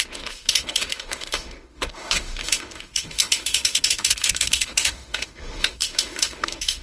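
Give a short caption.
Ratchet of a torque wrench clicking rapidly in bursts as the valve cover bolts on a Rotax engine are run down and tightened, with short pauses between bursts. A few sharper single clicks stand out.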